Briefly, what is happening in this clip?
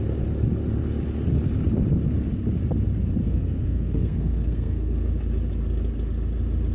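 Single-engine high-wing light airplane taxiing at low power, its piston engine and propeller running steadily.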